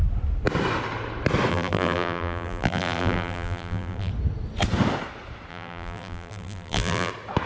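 Shotguns firing on a pheasant drive: about seven sharp reports, unevenly spaced, some faint and distant, with the two loudest past the middle.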